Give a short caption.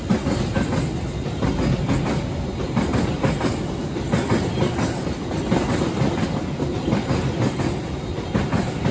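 Diesel-hauled container freight train passing.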